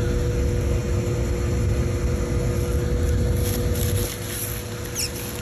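Soft rustling and handling of cut zinnia stems and leaves in a glass jar, over a low rumble and a faint steady hum; the rumble drops away about three and a half seconds in, and a short high chirp sounds near the end.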